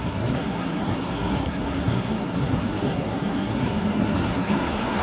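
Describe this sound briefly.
A freight train's empty container flat wagons rolling past at speed, the wheels rumbling and clattering steadily over the rails.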